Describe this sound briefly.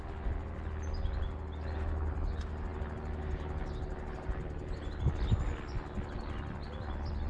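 Small birds chirping in short, repeated high calls over a steady low rumble and hum.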